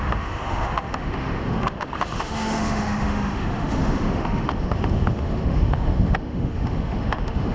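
Mountain bike rolling over a dirt and gravel track: a steady low rumble of tyres on the loose surface and wind on the microphone, with frequent sharp clicks and rattles as the bike jolts over stones and ruts.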